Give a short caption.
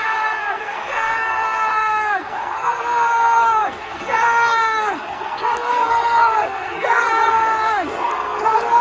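Football fans shouting as their team attacks.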